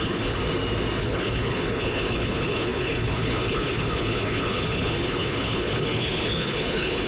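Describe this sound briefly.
MiG-15's centrifugal-flow turbojet heard from inside the cockpit in flight, under a steady rush of airflow.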